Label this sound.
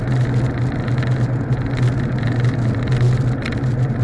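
vehicle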